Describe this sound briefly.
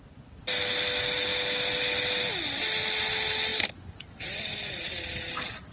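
Electric drill with a small bit boring a hydration hole into an aerated concrete (AAC) block.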